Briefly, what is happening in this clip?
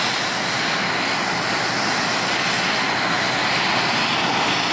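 Gas torch flame hissing steadily as it is played over raw steel to bring up blue and brown heat colours, rising a little in loudness now and then as the flame moves.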